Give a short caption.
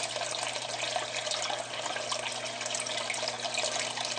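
Water draining through a bell siphon out of an aquaponics grow bed into the fish tank below, a steady rush over the low steady hum of the water pump.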